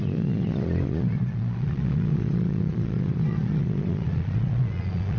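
Diesel engine of a Prameks diesel multiple unit running as the train rolls slowly toward the station; its note drops back about a second in, then holds steady.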